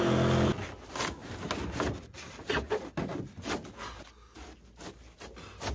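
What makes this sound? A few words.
power saw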